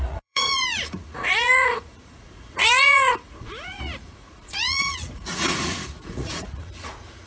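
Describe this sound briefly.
Domestic cat meowing.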